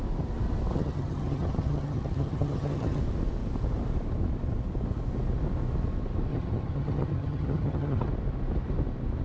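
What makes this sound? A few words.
outboard motor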